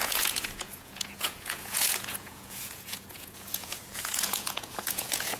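Gift-wrapping paper crinkling and rustling as a present is unwrapped by hand, in irregular crackles that thin out for a second or so in the middle.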